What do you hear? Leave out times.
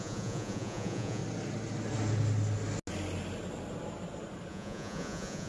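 Motor vehicles running and driving past.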